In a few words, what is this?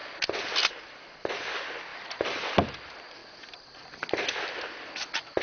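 shotgun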